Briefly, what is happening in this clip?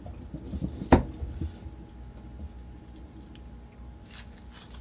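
Kitchen knife and small onions being peeled and handled on a cutting board over a stainless steel sink drainboard: scattered light clicks and knocks.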